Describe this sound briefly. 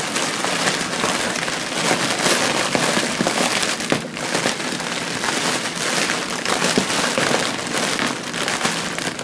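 Inflatable plastic air-pillow packaging being handled: continuous crinkling and rustling of the thin film, with occasional sharper crackles.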